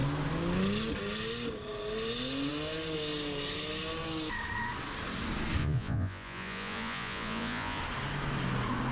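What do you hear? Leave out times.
Drift cars sliding sideways on wet asphalt: engines revving up and down over the rough hiss of spinning, skidding tyres. The sound changes abruptly several times as one car gives way to the next.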